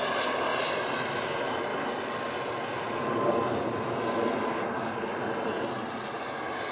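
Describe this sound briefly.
Jakadofsky PRO X turbine and main rotor of a 1:5-scale Bell AH-1W Super Cobra model helicopter in flight: a steady high turbine whine over rotor noise.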